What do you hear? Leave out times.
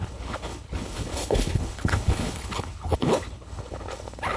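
Plastic glove box of a 2014 GMC Sierra being worked out of the dashboard: an irregular run of clicks, knocks and rattles.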